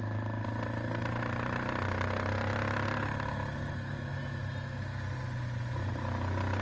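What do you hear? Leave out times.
Bajaj Avenger motorcycle's single-cylinder four-stroke engine running under way, its pitch climbing steadily as the bike accelerates.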